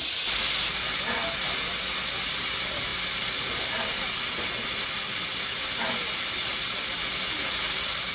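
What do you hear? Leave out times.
Steam locomotives standing in steam.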